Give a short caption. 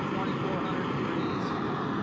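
The gas burner of a small firebrick forge running steadily at 10 psi gas pressure, a loud, even noise of gas and flame that does not change, within minutes of being lit.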